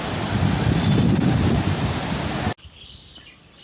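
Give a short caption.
Outdoor ambience in three parts. It opens with a loud, low rumbling noise, drops suddenly to a quiet stretch with scattered bird chirps and insect ticks.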